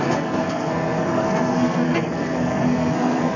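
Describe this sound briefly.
Screw-type peanut oil expellers running.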